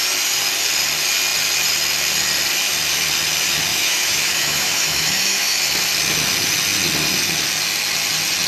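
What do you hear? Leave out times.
Handheld angle grinder starting up and running with a ball-shaped carving cutter on an extension shaft, a steady high whine as the cutter carves into wood.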